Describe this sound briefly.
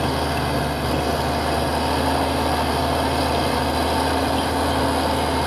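Bulldozer's diesel engine working steadily, with a high squeal and clank from its crawler tracks.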